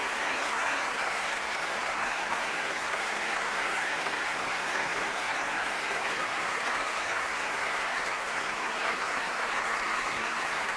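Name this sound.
applause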